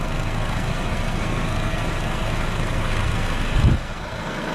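A vacuum cleaner running steadily off a power inverter wired to an idling car's battery. About four seconds in there is a low knock, and the sound drops for about a second before rising again at the end, as the vacuum is switched off and back on to draw its inrush current.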